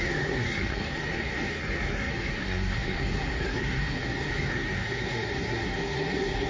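Friedrich variable-speed hotel air-conditioning unit running: its inverter-driven rotary compressor and condenser fan make a steady whir with a steady high whine. The compressor is running at high speed, drawing over its rated current, which the technician takes for a damaged compressor.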